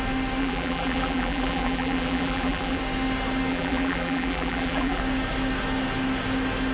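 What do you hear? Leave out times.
Steady, unchanging engine drone with a strong low hum and several fixed higher tones above it.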